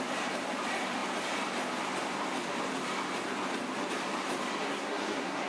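Crossley horizontal stationary engine running at a steady pace, its heavy flywheel turning.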